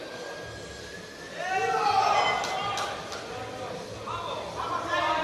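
Voices shouting in a large hall, loudest from about one and a half seconds in and again near the end: shouts of encouragement for a lifter during a heavy barbell squat attempt. A couple of sharp knocks or claps come around the middle.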